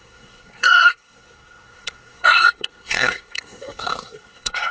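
A girl's shrill, squealing laugh: two high-pitched squeals about a second and a half apart, then breathy laughter.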